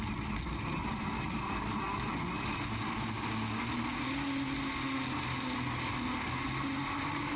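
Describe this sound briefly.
V-drive race boat's engine running hard, its pitch rising and falling as the throttle is eased and reopened.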